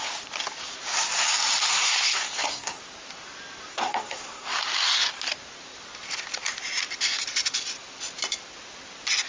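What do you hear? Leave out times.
Stiff clear plastic clamshell packaging being slid apart and handled, crinkling and rustling with sharp clicks in irregular bursts.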